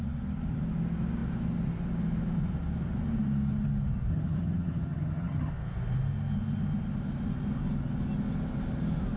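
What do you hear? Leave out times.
Car cabin noise while driving: a steady low engine and road rumble, with the engine note rising and falling several times as the car speeds up and slows.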